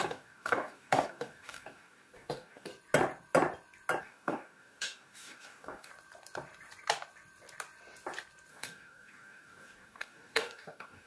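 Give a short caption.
Kitchen utensils tapping, clinking and scraping against a metal saucepan as diced apples are tipped into thick custard and folded in with a spatula.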